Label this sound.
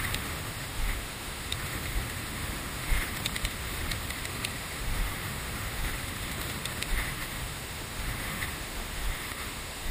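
footsteps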